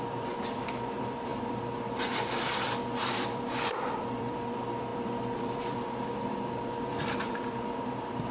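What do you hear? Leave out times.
Steady hum of an electric motor running in a workshop, with a few sharp knocks of wood being handled as a plywood drawer bottom is fitted into a dovetailed drawer box.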